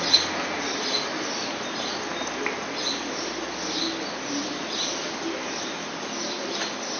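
Short, high-pitched chirping calls from a small animal, repeating about once a second over a faint steady hiss.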